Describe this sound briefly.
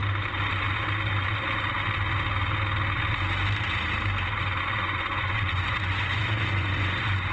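A junior champ kart's small engine running steadily at low speed, heard close up from a camera mounted on the kart.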